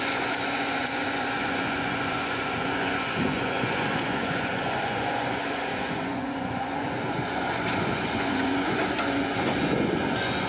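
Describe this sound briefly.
Kobelco SK200 hydraulic excavator working: its diesel engine runs steadily under load as the boom and bucket move soil, with a level hum that comes and goes and a few sharp clicks.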